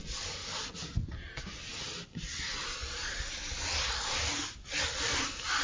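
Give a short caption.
Hands rubbing and sweeping over a sheet of vinyl flooring, pressing it down onto the adhesive.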